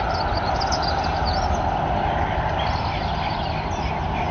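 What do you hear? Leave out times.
Small birds chirping and singing over a steady hum of car traffic.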